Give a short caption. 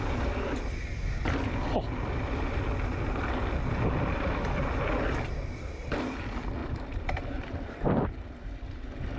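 Wind buffeting the chin-mounted camera and tyres rolling over a dirt trail on a fast e-mountain-bike descent.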